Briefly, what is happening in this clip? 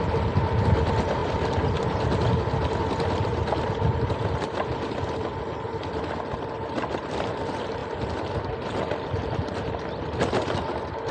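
Riding noise from a loaded touring bicycle: tyre rumble and wind on the handlebar-mounted microphone.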